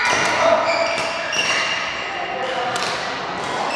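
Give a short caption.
Badminton doubles rally.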